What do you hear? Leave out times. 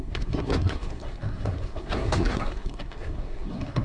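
Water sloshing and slapping against a boat's hull under a steady low rumble, with irregular knocks and splashes.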